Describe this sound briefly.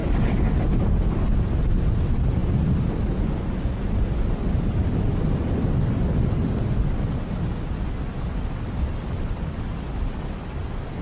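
Heavy rain falling steadily, with thunder.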